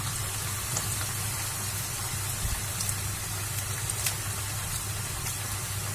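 Vegetable Manchurian balls deep-frying in hot oil in a kadai: a steady sizzle with a few sharp crackling pops.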